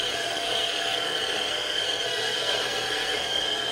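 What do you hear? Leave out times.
7x16 mini lathe spindle running at speed with a steady whine while a narrow carbide grooving tool pecks its way through A2 tool steel in a parting cut.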